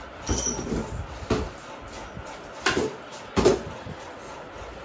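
Balloons being kicked and bouncing on a tiled floor: about six dull, hollow thumps scattered irregularly, the loudest a little over three and a half seconds in.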